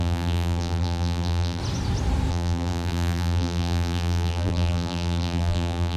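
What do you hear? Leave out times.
Insects calling outdoors in repeated trains of rapid, high-pitched pulses, over a steady low rumble.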